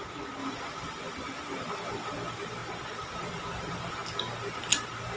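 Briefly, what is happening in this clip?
Steady background hiss.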